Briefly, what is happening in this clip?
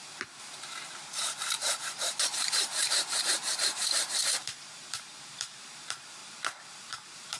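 A hatchet's poll driving a wooden stake into forest ground.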